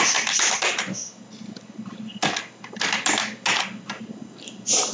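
Typing on a computer keyboard: a quick run of keystrokes, a pause of about a second, then another run.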